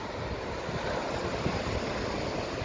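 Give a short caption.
Ocean surf washing onto a sandy beach in a steady rush, with wind buffeting the microphone.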